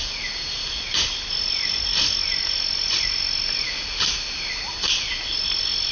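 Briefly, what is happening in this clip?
Night insect chorus in tropical forest.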